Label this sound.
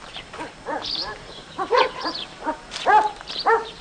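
dog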